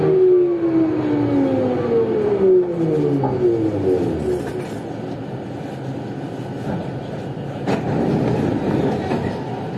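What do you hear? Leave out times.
Siemens VAL 208 NG rubber-tyred metro train running through a tunnel, heard from on board, with a steady rolling rumble.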